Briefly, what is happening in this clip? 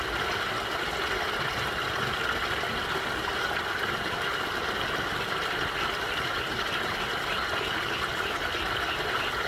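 Small, shallow mountain stream trickling and babbling steadily over its bed.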